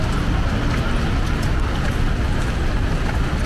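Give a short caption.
Steady rain and city street noise under a constant low rumble, with faint ticks here and there.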